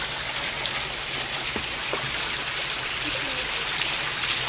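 Water from a pump-fed spillway waterfall pouring steadily into a spa tub and splashing on the surface, with two faint clicks about two seconds in.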